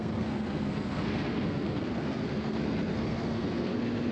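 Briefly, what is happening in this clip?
Yamaha FZ1's inline-four engine pulling at speed, with heavy wind rush over a bike-mounted microphone. The engine note sinks slowly over most of the run.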